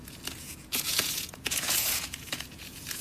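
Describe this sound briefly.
Fingers crumbling and crushing a dry, crunchy sand sculpture coated in chalk powder, in irregular gritty crunches with loose sand trickling down.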